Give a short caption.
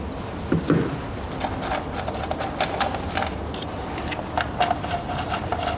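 Small metal clicks and taps of a socket tool turning out the ignition-coil hold-down bolts on a Hyundai ix35's engine.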